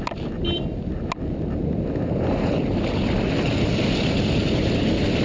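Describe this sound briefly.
All-terrain vehicle riding over a snow-covered track, heard from a camera mounted on it.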